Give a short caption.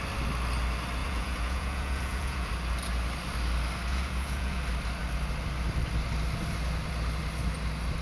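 John Deere tractor's diesel engine running steadily close by as the tractor works with a mounted reversible plough.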